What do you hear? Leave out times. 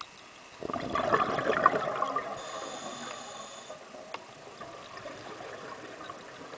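Scuba diver exhaling through a regulator underwater.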